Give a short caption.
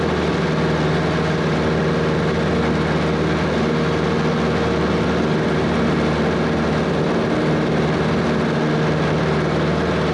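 Cessna 140's piston engine and propeller running steadily, holding a constant pitch with no change in power.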